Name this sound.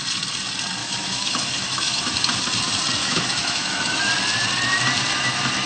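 food processor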